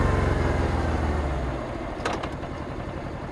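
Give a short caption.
Honda ST1300 Pan European's V4 engine running under way with wind rush.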